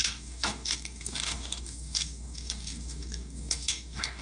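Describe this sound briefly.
Hand spice grinder being turned to season the eggs, a run of irregular dry crackling clicks.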